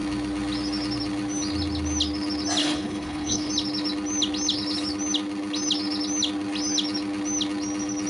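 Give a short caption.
Baby chicks peeping.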